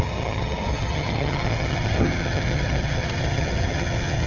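Propane torch flame burning steadily, a hissing rumble that grows a little louder near the end.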